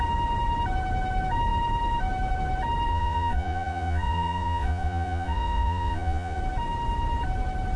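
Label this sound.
ambulance siren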